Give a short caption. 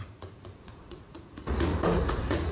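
Meat mallet pounding a cling-wrapped fish fillet flat.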